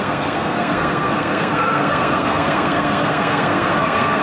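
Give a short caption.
Steady wash of city road traffic with a Melbourne B2-class tram running along the street, an even rushing noise with a faint steady hum underneath.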